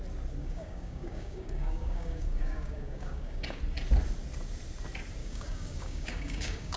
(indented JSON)
{
  "title": "Reszel, Poland, street ambience",
  "date": "2014-08-12 13:15:00",
  "description": "little street just before The Gothic St Peter's Church",
  "latitude": "54.05",
  "longitude": "21.15",
  "altitude": "119",
  "timezone": "Europe/Warsaw"
}